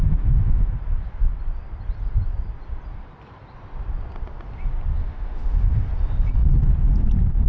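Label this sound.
wind noise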